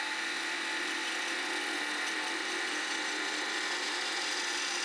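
Wood lathe running while a turning tool cuts the spinning goblet blank: a steady hiss of the tool on the wood over the motor's hum, easing off near the end.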